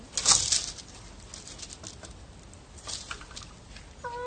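A hen hopping through a hula hoop: a sharp rustling flurry about half a second in, as her wings and feet work, then lighter rustles and scratches on the wood-chip floor. Near the end comes one short, slightly rising hen call.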